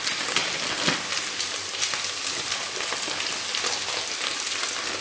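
Chorizo and vegetables sizzling and crackling in hot fat in a pan on high heat, while frozen rice is shaken in from a sachet onto them.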